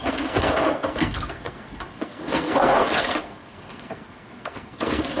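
Cardboard box being opened by hand: tearing and rustling in three bouts, the loudest about two seconds in.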